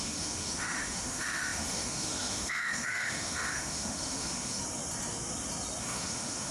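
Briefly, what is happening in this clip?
Birds calling: short calls, singly and in quick pairs, scattered through.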